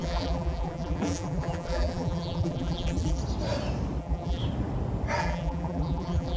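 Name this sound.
knock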